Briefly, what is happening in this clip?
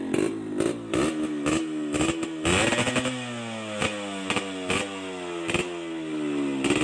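Yamaha RX135's ported 135 cc two-stroke single running through a custom-built chamber exhaust, revved in repeated throttle blips that rise quickly and fall back slowly.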